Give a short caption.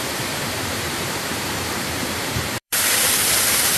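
Waterfall pouring over rocks: a steady rush of falling water.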